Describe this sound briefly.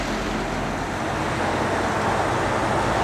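Diesel prime movers hauling B-double race transporter trailers driving past one after another, engines pulling with tyre and road noise. The sound swells and fades several times as each truck goes by, the engine note stepping up and down in pitch.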